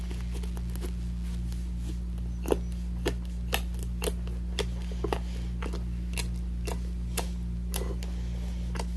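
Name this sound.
slime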